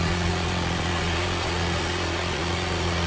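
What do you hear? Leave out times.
Percussive massage gun motor running steadily while its head hammers a car's carpet floor mat, beating dirt loose, with a vacuum cleaner's steady suction hiss alongside.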